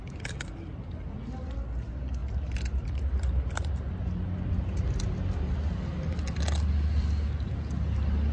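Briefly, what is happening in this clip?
Cats crunching dry kibble: a scattering of short, sharp crunches over a low steady rumble.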